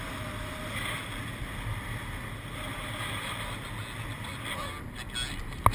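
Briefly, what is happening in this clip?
Steady wind rushing over the camera microphone during paraglider flight.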